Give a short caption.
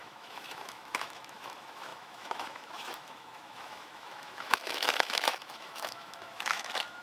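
Fresh cabbage leaves being snapped and torn off the heads by hand: irregular crisp cracks and crunches.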